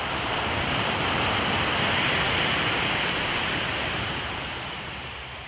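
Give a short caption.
Sea surf: a wave washing up the beach.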